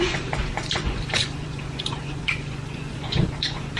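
A person eating snow crab leg meat: soft chewing with a few short, scattered mouth clicks and smacks.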